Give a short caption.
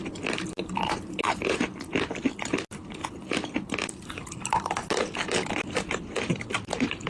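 Close-miked biting and chewing of lumps of chalk by two people: a steady run of irregular sharp crunches and crackles as the chalk breaks up in their mouths.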